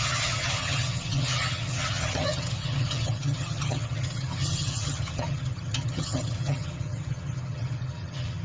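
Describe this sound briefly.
Fried pork ribs sizzling in a stainless steel saucepan as they are stirred with chopsticks, with a few sharp clicks of the chopsticks against the pan.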